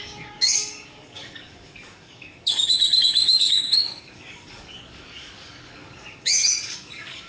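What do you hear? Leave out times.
Caged budgerigars and rosy-faced lovebirds calling.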